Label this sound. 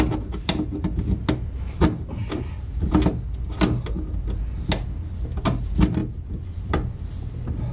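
wrench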